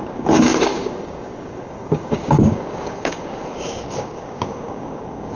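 Handling noise as a pair of Ross binoculars is lifted out of a leather carrying case and turned over: a soft knock about half a second in, another about two and a half seconds in, with a few light clicks and rubs between.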